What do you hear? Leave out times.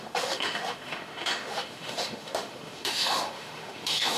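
Utensil stirring and scraping through a tomato and beef stir fry simmering in its sauce in a pan, with a steady sizzle underneath.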